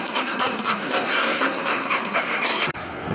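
A dog panting quickly and rhythmically, about five breaths a second, cutting off suddenly about two and a half seconds in.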